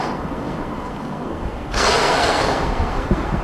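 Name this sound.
breathing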